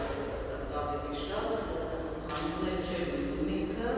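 Speech: a person talking, over a steady low hum.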